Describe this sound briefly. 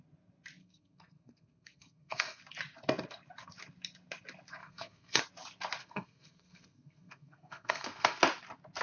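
Hockey card pack wrappers being torn open and crinkled, with cards shuffled out, in irregular bursts of tearing and rustling.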